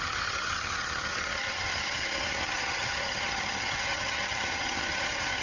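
Xiaomi first-generation portable electric air compressor starting suddenly and running steadily as it inflates a tyre toward a 33 psi setting. It is working again: it now reads the tyre pressure after an O-ring that blocked its hose connector was removed.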